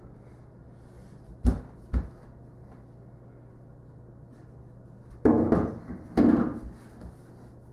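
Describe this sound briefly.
Scattered knocks and thumps on a hardwood floor from barefoot hopping and a crutch-and-broom rig.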